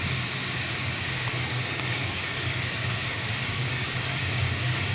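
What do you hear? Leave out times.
Automatic car wash running: a steady low rumble with a constant hiss over it, unbroken throughout.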